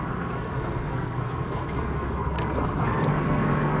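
Engines of a Luhrs 34 Convertible sport-fishing boat idling steadily at low speed as it comes into its slip.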